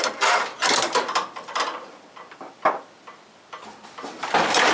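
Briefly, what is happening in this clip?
Wire coat hanger pushed through the wedged-open top gap of a closed sectional garage door, scraping and tapping against the door and wooden header as it fishes for the opener's emergency release. Irregular clicks and rubs.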